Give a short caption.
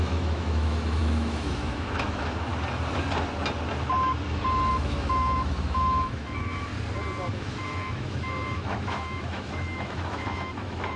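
Tracked excavator's diesel engine running under load, with a few knocks of the machine at work.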